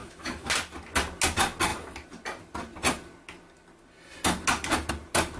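Clicks and clacks of 3D-printed plastic brackets and steel rods being handled and slid together, with a stepper motor set in among them. The sharp knocks come in bunches, about half a second in and again in the last two seconds.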